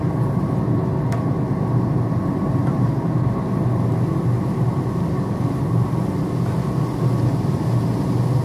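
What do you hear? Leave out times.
A steady low mechanical hum with an even rushing noise under it, as cabbage is stir-fried in a pan with a wooden spatula.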